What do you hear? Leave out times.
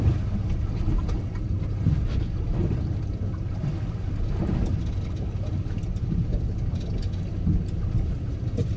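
Boat under way.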